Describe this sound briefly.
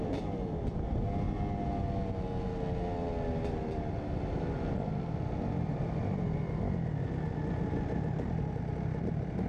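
Dirt bike engine running hard under the rider, heard close from on board, its pitch rising and falling as it accelerates and shifts.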